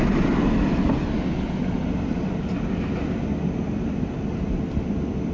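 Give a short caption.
A car passes close by and drives off.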